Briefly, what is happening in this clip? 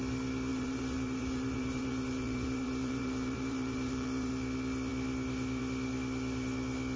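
Motorboat engine running at a steady towing speed, a constant drone that holds one pitch throughout.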